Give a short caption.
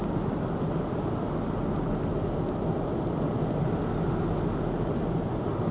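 Airliner cabin noise in flight: the steady, deep drone of the jet engines and airflow, unchanging throughout.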